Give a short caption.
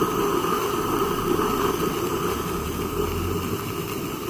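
Sparkler burning under water, the water fizzing and bubbling as the gas it gives off rises and ignites at the surface.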